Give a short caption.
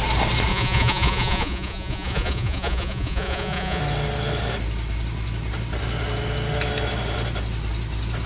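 Truck engine running with a low, steady hum.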